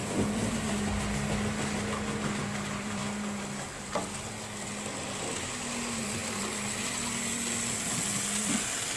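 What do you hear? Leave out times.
Märklin H0 model trains running on the layout's metal track: a continuous hiss of wheels and motors.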